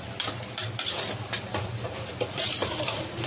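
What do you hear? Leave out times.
A slotted metal spoon stirring meat, onions and spices in a metal pot, with irregular scraping and clinks against the pot's sides and bottom, over the sizzle of the meat frying in oil.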